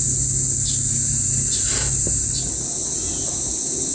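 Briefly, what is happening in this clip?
Steady, high-pitched chorus of insects trilling, with scattered light ticks.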